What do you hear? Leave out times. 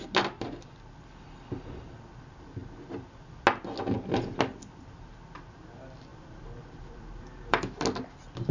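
Metal oil-paint tubes being handled on a wooden table: several short clusters of knocks and clicks as tubes are picked up, squeezed and set down.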